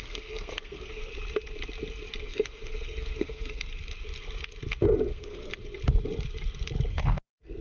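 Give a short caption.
Muffled underwater water noise picked up by a camera submerged in the sea.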